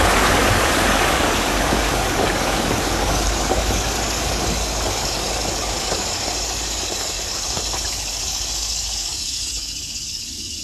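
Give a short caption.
A Jeep Wrangler JL towing a small off-road camper trailer wades through flood water: tyres churning and splashing, with the engine running low underneath.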